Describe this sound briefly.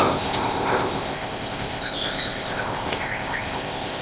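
Forest ambience: a steady high insect drone.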